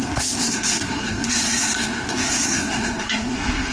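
Tarot cards handled in the hand, one card moved off the front of the fan: a sharp click just after the start, soft sliding, and a lighter tick near the end, over a steady low hum.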